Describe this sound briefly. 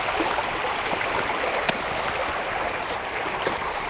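Small brook running over a shallow riffle.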